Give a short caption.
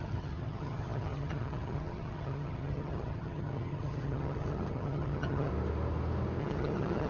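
A truck engine heard from inside the cab while driving slowly, its low note changing several times as the truck shifts and pulls away again.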